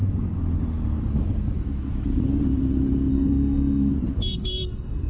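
Motorcycle engine running steadily under way with road noise. About four seconds in, a horn gives two quick toots, then a third short one.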